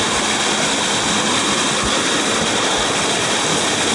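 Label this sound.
stream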